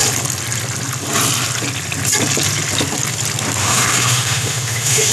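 Soaked semolina sizzling in hot ghee in a metal pot while a metal spoon stirs it, with a few short scrapes of the spoon against the pot.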